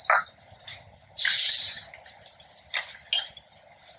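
Short, high chirps from a small animal repeat a couple of times a second throughout. About one and a half seconds in comes a brief, loud burst of rustling noise, the loudest sound here, from handling at the kitchen counter. A small click sounds just after the start.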